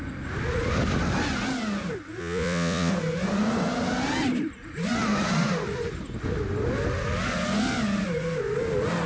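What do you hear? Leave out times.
iFlight Nazgul Evoque F5 HD quadcopter's brushless motors whining as heard from the onboard camera, pitch sweeping up and down with the throttle.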